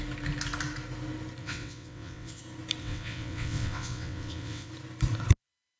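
Scattered computer keyboard and mouse clicks over a steady low electrical hum. A louder knock comes near the end, then the sound cuts off suddenly into dead silence.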